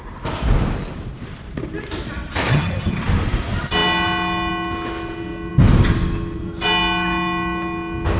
mettmann, kirchplatz, mittags
beladen eines getränkelastwagens, schritte auf kopfsteinpflaser, kirchglocken, mittags
- soundmap nrw
project: social ambiences/ listen to the people - in & outdoor nearfield recordings